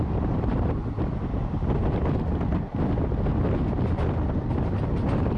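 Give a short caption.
Wind buffeting the microphone held outside a moving passenger train, over the steady rumble of the coaches running along the track.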